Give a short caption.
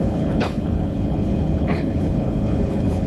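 Interior of a Kawasaki C151 metro train at a station stop: a steady low rumble with the whine of the onboard equipment.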